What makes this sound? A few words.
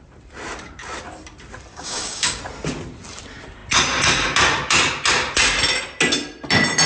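hammer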